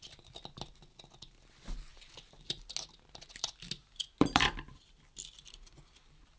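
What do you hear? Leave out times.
Small metal parts of a periscope toy's spring spool being handled and fitted by hand: scattered light clicks, taps and scrapes.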